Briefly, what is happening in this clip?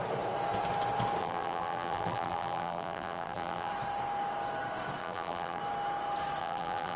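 O-gauge model train running on three-rail track.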